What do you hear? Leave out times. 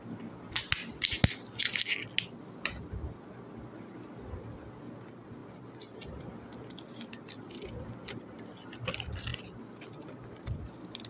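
Kinder Joy plastic egg capsules and their wrapping being handled and opened by hand, giving bursts of crackling clicks and rustling.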